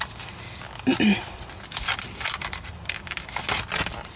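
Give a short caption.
A JB Weld MirrorWeld kit's cardboard-backed plastic blister pack being pried and torn open by hand, with irregular crinkling, crackling and sharp clicks of plastic and card.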